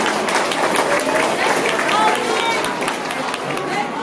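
Audience clapping, many scattered hand claps, with people talking over them.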